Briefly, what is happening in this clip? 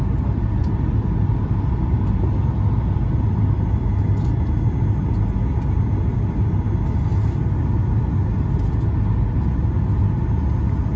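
Steady low rumble of cabin noise inside a Boeing 737 MAX 8 on approach, from its CFM LEAP-1B engines and the airflow over the airframe, with a faint steady hum higher up.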